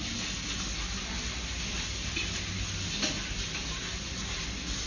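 Kitchen tap running into the sink as hands are washed under it: a steady hiss of water that starts and stops abruptly, with a faint knock about three seconds in.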